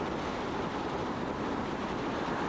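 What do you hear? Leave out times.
Steady road noise of a car at highway speed: tyres running on the pavement with wind rushing past.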